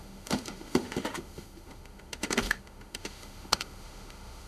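Irregular clicks and light knocks from hands working an open briefcase-housed stress-measuring machine and its controls, with one sharper click late on.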